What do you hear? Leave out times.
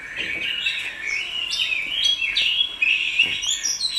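Many small birds chirping at once, a dense, unbroken chorus of short high chirps with a few longer whistled notes.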